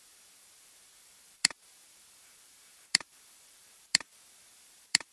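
Four computer mouse clicks, each a sharp click followed at once by a softer one, over a faint steady hiss.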